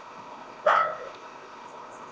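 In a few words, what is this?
dog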